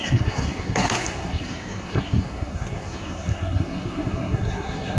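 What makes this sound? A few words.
knocks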